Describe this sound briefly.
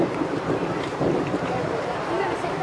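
Outdoor street ambience: wind rushing on the microphone over the chatter of a crowd of passers-by, with scattered voices.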